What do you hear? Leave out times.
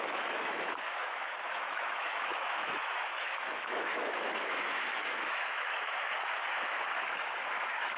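Sea water washing against a rocky shore, a steady rushing with no pauses, with a few faint clicks.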